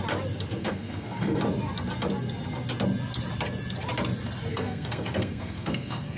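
Irregular sharp metallic clicks and knocks, one or two a second, from hand-tool work on metal, over a steady low hum.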